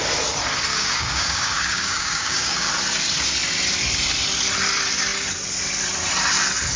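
Electric pressure washer jet blasting into cardboard and cutting through it: a loud, steady hiss of high-pressure water with a steady hum underneath, starting sharply and cutting off abruptly at the very end.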